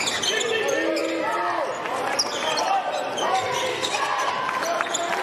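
Live basketball court sound in an arena: a ball bouncing on the hardwood floor, with short pitched squeaks and calls and voices around it.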